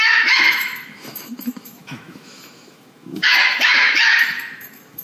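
West Highland white terrier puppy barking high-pitched yaps during play: two quick runs of three barks, one at the start and one about three seconds in.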